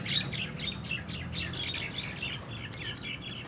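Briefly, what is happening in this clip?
Birds calling: a few short down-slurred chirps.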